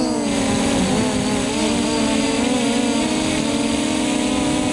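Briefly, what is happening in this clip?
Brushless motors and propellers of a scratch-built F330 quadcopter, heard up close from a camera on its frame: a steady buzzing whine whose pitch wavers up and down as the throttle changes in fast flight.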